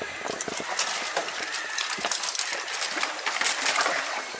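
Dry branches and twigs cracking and rustling as a person scrambles through a tangle of dead wood, a run of many irregular sharp clicks and snaps.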